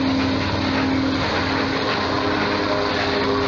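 Light helicopter flying low over the sea: a steady engine and rotor drone with a constant hum.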